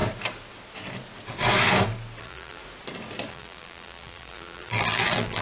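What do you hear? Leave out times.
Round chainsaw file in a clamp-on angle guide rasping across a steel chain cutter tooth.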